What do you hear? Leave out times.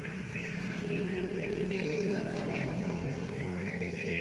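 Small birds chirping now and then over a louder low, steady humming drone.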